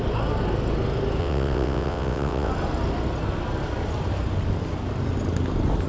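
Street ambience: a steady low rumble with motorbike traffic and faint voices.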